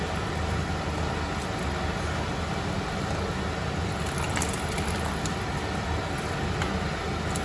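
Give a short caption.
A pot of water boiling with a steady low rumble, with scattered small clicks as wooden chopsticks pull apart blocks of instant noodles in it.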